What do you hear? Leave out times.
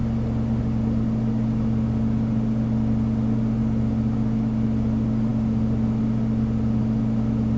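A steady low electrical or fan-like hum.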